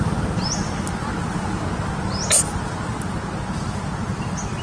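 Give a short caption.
Baby long-tailed macaques giving short, high-pitched squeaks.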